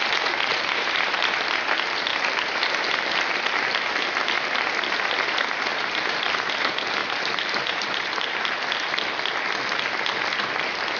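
Audience applauding: many people clapping steadily together, easing off a little near the end.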